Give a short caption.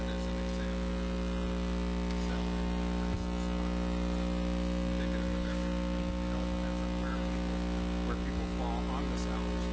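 Steady electrical mains hum on the sound system, loud and unchanging, with faint voices in the background late on.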